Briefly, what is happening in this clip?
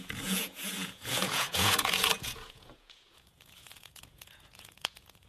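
Wood breaking and cracking.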